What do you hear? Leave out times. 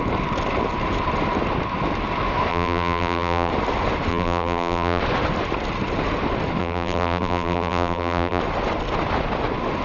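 Wind buffeting the microphone of a cross bike being ridden along a road, over steady tyre and road noise.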